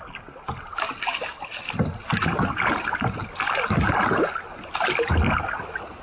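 Water splashing and gurgling against a plastic sit-on kayak's hull as it drifts through a riffle, in irregular uneven bursts. A few dull low thumps come from the hull or from handling of the camera held against the kayak.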